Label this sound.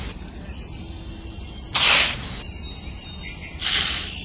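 hiss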